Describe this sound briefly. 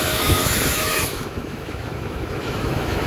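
Table saw cutting a 4 mm acrylic sheet. The saw runs steadily.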